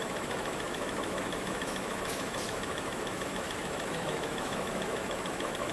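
Mini slitting rewinder machine running steadily while slitting film into strips and winding them onto cores: a continuous mechanical whir with a thin high whine, and two faint ticks about one and a half and two seconds in.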